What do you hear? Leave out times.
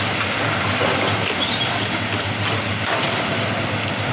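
An engine running steadily under scattered light metallic clinks and taps.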